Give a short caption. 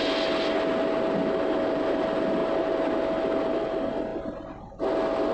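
Helicopter cabin noise in flight: a steady rush of rotor and engine with a steady turbine whine.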